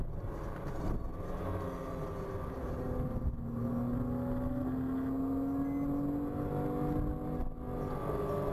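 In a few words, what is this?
car engine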